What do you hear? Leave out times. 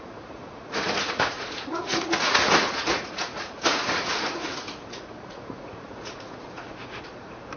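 Fabric cat tunnel rustling as a cat pushes into it.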